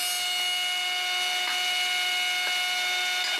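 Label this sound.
thickness planer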